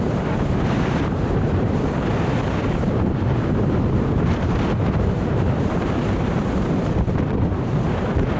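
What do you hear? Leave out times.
Steady wind buffeting the microphone of a downhill skier, with the hiss and scrape of skis on packed snow.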